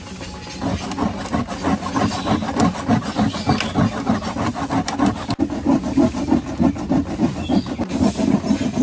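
Quick, repeated hand-tool scraping strokes, several a second, starting about half a second in, as part of making a dappu frame drum.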